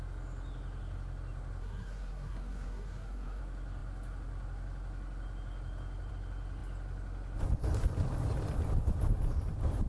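Gypsy safari jeep's engine idling steadily while stopped, then pulling away about seven and a half seconds in. The engine and the rumble of the jeep over the dirt trail become suddenly much louder and uneven.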